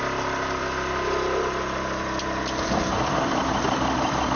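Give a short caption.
Steady machine hum with shifting low tones.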